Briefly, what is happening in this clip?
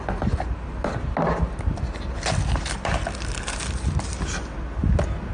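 Hands unboxing a screen otoscope: scattered taps and knocks of the cardboard box and the plastic display unit.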